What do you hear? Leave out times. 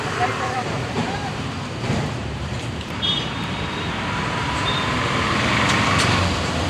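Busy street traffic.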